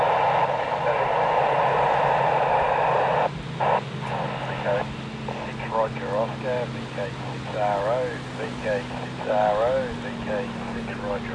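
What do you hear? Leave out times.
Amateur satellite FM downlink heard through a Yaesu FT-817 receiver's speaker.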